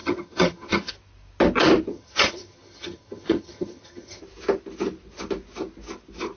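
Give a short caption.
Irregular clicks, taps and knocks of a screwdriver and hands on the plastic housing of a dehumidifier as it is unscrewed and turned over.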